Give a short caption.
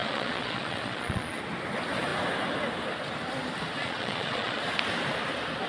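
Small sea waves breaking and washing up over sand at the water's edge: a steady rush of surf.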